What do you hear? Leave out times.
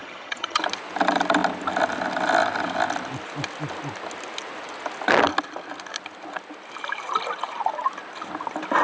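Underwater recording.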